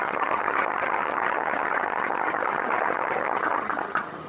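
Audience applauding with many hands clapping, stopping fairly abruptly about four seconds in.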